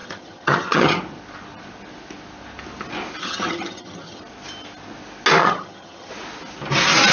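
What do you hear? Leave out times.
Metal slotted spatula scraping and knocking against a metal baking tin as a baked roll is lifted out onto a china plate: a series of separate scrapes and clatters.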